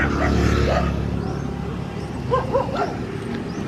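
Dog giving short yelps in quick groups of two or three, once near the start and again about two and a half seconds in.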